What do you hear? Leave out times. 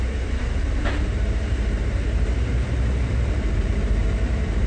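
Interior of a Scania E400 MMC biogas double-decker bus on the move: a deep, steady engine and drivetrain rumble with a whine that rises and falls as the bus pulls away and slows, and an occasional light rattle from the fittings.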